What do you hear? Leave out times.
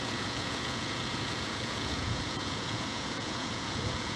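Appion G5Twin refrigerant recovery machine running steadily, pumping refrigerant out of the old heat pump into a recovery cylinder while recovery is in progress.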